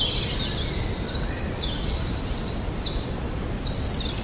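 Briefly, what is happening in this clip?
Several small birds singing and calling in woodland.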